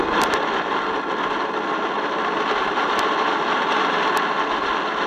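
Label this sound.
motor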